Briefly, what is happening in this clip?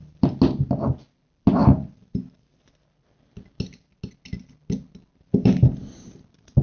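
Hex screwdriver driving the motor screws into a carbon-fibre drone arm, with the parts handled and set down: scattered irregular knocks and clicks, a few louder ones.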